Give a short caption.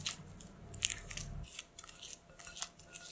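Silicone spatula mixing an egg yolk into creamed butter in a glass bowl, making a quick run of short scrapes and wet clicks against the glass.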